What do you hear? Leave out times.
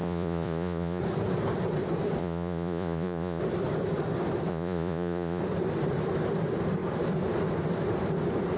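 Steam locomotive B3 No.130 running under way, heard from its cab: a loud, steady rumble of the engine and its wheels on the rails, with no let-up.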